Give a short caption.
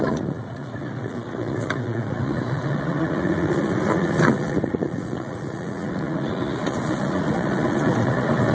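A boat's engine running under way.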